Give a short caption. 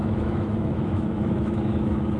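Semi truck's diesel engine running steadily with tyre and road noise on a gravel road, heard from inside the cab as a constant hum.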